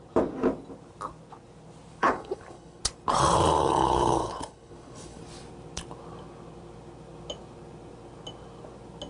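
A man lets out one loud, rasping, throaty breath after a shot of soju, a little over a second long, about three seconds in. It comes after a few sharp clicks of glass and table, and is followed by faint chopstick ticks.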